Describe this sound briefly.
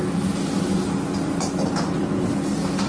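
Metal wok ladle clanking and scraping irregularly against a steel wok as food is stir-fried, over the steady, even hum and roar of a commercial gas wok range.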